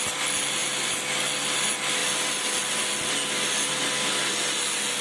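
Angle grinder running steadily with a constant whine while a rusty metal plate is ground against its abrasive disc.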